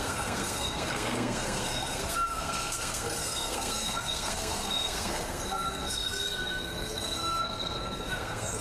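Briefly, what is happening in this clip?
Tram running on rails.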